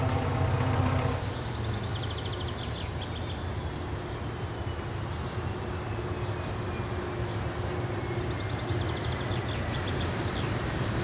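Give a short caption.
SM42 diesel shunting locomotive (Fablok 6D) hauling a freight train as it approaches, its diesel engine drumming with a steady low note.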